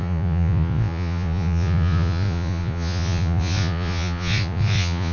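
A hand rubbing and pushing fine sawdust across a fresh-cut pine board, a series of short scrapes growing more frequent about halfway through, over a steady low hum.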